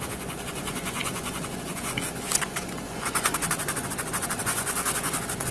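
Coloured pencil scratching over paper in rapid, faint back-and-forth strokes as a printed drawing is coloured in.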